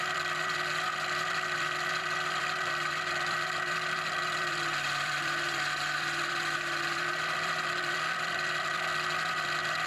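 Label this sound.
dragster engine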